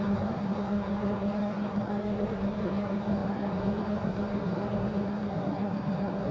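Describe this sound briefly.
DJI Phantom 2 quadcopter's motors and propellers buzzing steadily in flight, heard from the action camera mounted on the drone.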